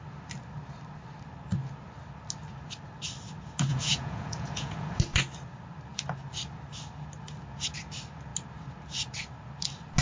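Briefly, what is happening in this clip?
Plastic building bricks being handled and pressed together by hand: a string of irregular sharp clicks, with a few louder snaps as pieces seat onto their studs.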